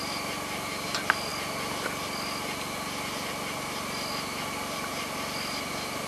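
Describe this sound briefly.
Night insects chirping.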